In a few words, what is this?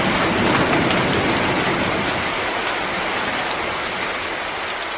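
rain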